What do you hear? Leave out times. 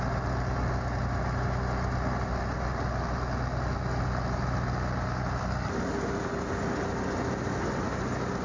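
John Deere 330 combine harvester running while harvesting oats.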